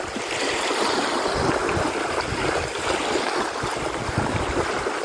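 Small waves lapping on a sandy river shore, a steady wash of water, with wind gusting across the microphone.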